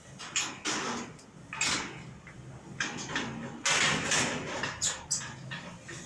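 Wire pigeon cage door and its metal hook latch rattling and clanking as they are handled, a series of separate knocks with the sharpest clank about four seconds in.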